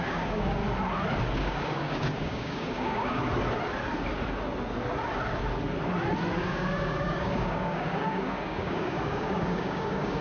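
Electric drive motors of an FRC competition robot whining as it drives and turns, the pitch rising and falling with speed, over a steady arena din.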